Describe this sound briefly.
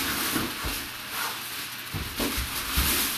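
Handling of a cardboard box and a replica football helmet in a clear plastic bag: scattered rustles and light knocks.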